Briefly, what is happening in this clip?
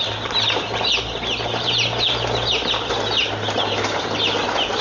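A brooder full of chicks peeping: many short, high peeps that slide downward in pitch, overlapping in a continuous chorus.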